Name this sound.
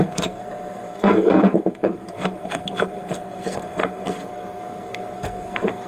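carbon fiber part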